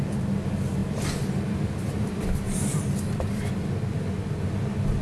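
Cold-room refrigeration unit running with a steady low drone, with a couple of brief rustles about one and two and a half seconds in.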